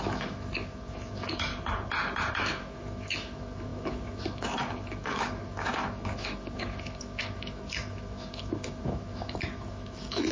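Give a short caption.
A person biting into crunchy food and chewing it, close to the microphone.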